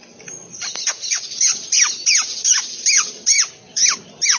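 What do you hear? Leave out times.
Black-tufted marmoset calling.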